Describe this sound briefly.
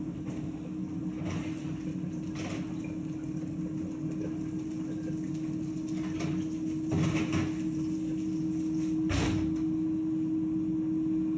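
Air fryer running with a steady hum, broken by a few sharp knocks and clicks.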